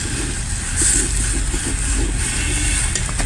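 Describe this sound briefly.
Broccoli and egg frying in a wok over a wood fire, a steady sizzle, with a few sharp clicks of the steel spatula against the pan.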